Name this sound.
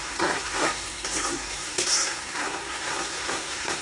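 stirring spoon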